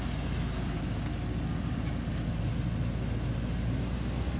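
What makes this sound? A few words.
truck engine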